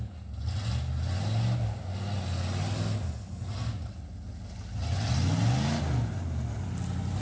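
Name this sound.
pickup truck engine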